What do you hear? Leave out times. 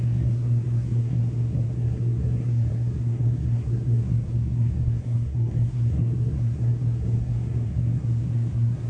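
Boat engine running steadily underway, a deep drone with water rushing past the hull.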